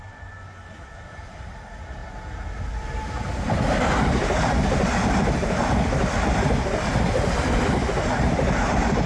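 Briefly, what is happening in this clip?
Greater Anglia Stadler FLIRT electric multiple unit passing over a level crossing.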